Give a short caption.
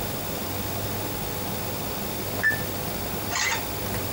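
Camera taking a picture in a quiet room.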